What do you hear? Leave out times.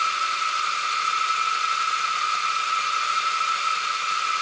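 Deckel FP1 milling machine running in horizontal mode, a gear cutter on the arbor taking a 1 mm deep cut into a gear blank. The machine gives a steady high whine that holds even throughout.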